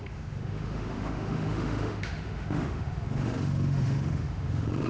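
A motor vehicle engine running steadily, growing louder from about halfway through.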